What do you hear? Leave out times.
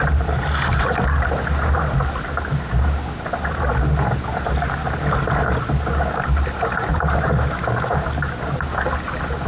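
Paddling a Caiman 100 sit-on-top kayak: double-bladed paddle strokes dipping into the sea, with water splashing and slapping against the hull as an irregular run of splashes and knocks.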